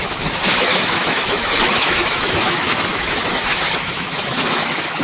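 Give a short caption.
Steady wind and sea noise.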